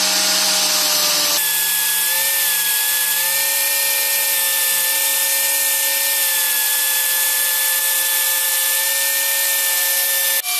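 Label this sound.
disc sander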